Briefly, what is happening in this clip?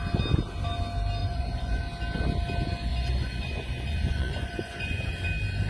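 Cumbres & Toltec No. 489, a narrow-gauge steam locomotive, rolling slowly past with an uneven low rumble of exhaust and running gear and a steady high-pitched squealing ring held for long stretches.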